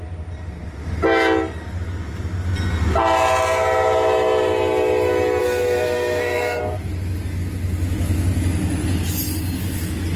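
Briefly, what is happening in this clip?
Norfolk Southern diesel locomotive air horn blowing the long, long, short, long grade-crossing signal, over the steady low rumble of the approaching diesel engines.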